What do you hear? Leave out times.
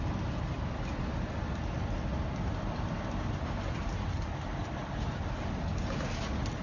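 Cab noise of a semi truck at highway speed: the diesel engine's steady drone with tyre noise on wet pavement.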